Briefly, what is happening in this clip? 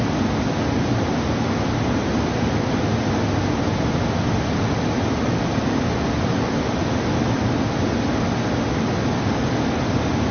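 Water rushing over a river dam's open spillway gates and weir: a steady, even noise that does not change.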